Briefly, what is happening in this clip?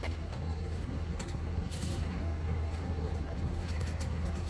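A steady low machine hum runs throughout.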